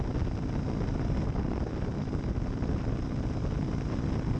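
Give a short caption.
2001 Harley-Davidson Softail Deuce's 88-cubic-inch V-twin running through Vance & Hines baffles at steady highway cruise, with wind rush. The engine note eases and picks up slightly a few times.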